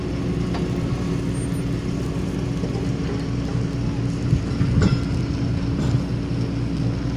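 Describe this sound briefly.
Heavy construction machinery's diesel engines running steadily in a low drone with a steady hum, and no pile-hammer blows.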